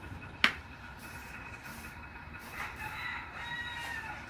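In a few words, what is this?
rooster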